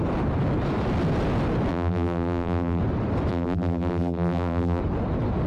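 Strong wind buffeting the microphone, a loud steady rumble, with lake waves washing on the shore ice beneath it.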